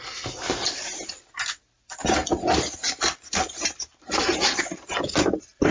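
A hand rummaging among baby food containers in a cardboard box and pulling one out: irregular rustling with clattering knocks, busier in the second half.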